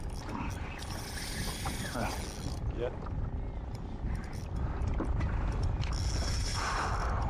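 Spinning reel's drag buzzing as a hooked tripletail pulls line, in two spells, one about a second in and one near the end, over a low rumble of wind.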